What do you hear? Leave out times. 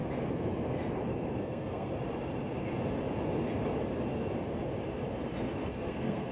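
Chicago 'L' rapid-transit trains running on the elevated tracks.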